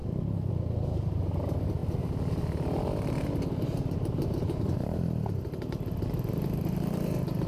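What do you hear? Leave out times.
Yamaha RS100 two-stroke single-cylinder motorcycle engine running under load on a dirt trail, its pitch rising and falling as the throttle is opened and closed.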